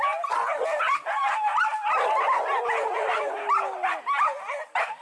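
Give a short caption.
A pack of hunting dogs barking and baying on a wild boar hunt, many voices overlapping without pause.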